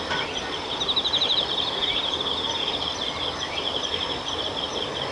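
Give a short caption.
Outdoor ambience.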